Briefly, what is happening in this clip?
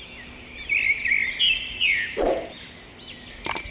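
Small birds chirping in repeated quick runs.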